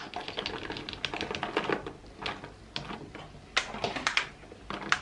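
Blueberries tipped from a plastic tub into a glass bowl of pancake batter: a scatter of light, irregular clicks and taps as berries and tub knock against plastic and glass.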